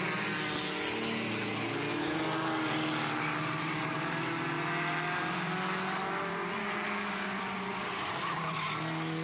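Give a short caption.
A pack of scrambler-class race cars running laps on an asphalt oval, several engines at once. Their pitch falls and rises again and again as cars lift into the turn, accelerate out and pass by.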